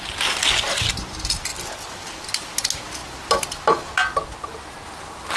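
A plastic sausage package rustling and crinkling, with four or five sharp metal clinks at the grill about two and a half to three and a half seconds in.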